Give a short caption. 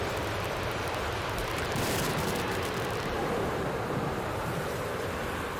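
Loud, continuous storm-like noise, rumbling and hissing, with several swells, played as the sounds of Jupiter's stormy atmosphere.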